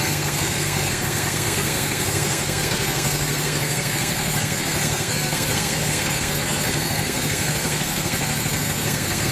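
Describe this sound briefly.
Band sawmill running steadily, its blade sawing lengthwise through a long timber beam over the even drone of the mill's motor.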